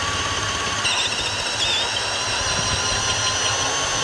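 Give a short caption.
A Champion step bit, driven by a cordless drill, squealing loudly and steadily as it cuts into stainless steel sheet with cutting fluid.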